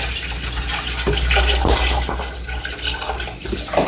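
Water pouring from a plastic pitcher into a tall stainless-steel stock pot, the stream slowly thinning, with a few light knocks about two and four seconds in.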